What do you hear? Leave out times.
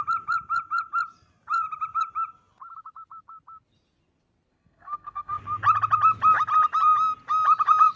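Female zebra dove (perkutut) calling.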